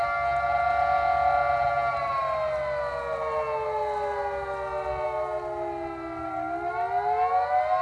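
Air-raid-style house siren sounding a steady multi-tone chord; about one and a half seconds in its pitch slowly sags and the sound dips, then near the end it winds quickly back up to its steady pitch.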